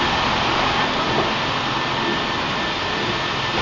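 Steady machine noise with a low hum and a faint, even high tone, unchanging throughout.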